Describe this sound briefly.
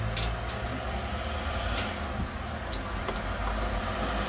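Light clicks and knocks from a white powder-coated stainless steel gas meter housing being handled as its top lip is hooked over the backplate.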